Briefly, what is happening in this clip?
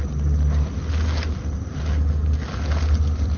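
A small engine running steadily with a low hum, with a few sharp clicks over it.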